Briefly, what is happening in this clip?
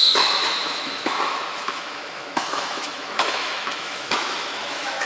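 Tennis balls struck by rackets and bouncing on a hard indoor court.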